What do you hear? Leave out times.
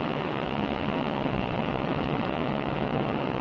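Loud, steady rush of water with no break in it.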